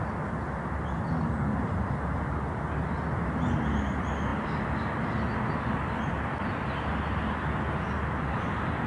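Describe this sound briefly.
Outdoor park ambience: a steady low rumble and hiss, with a few faint bird chirps high above it.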